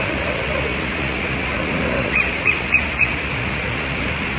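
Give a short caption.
Adult southern lapwings calling to their chick trapped in a storm drain.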